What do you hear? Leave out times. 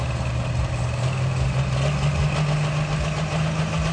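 John Deere 4320 pulling tractor's diesel engine at full power on a tractor-pull run.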